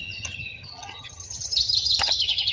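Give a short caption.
Small birds chirping and calling.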